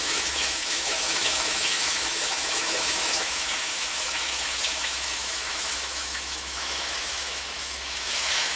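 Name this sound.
garden hose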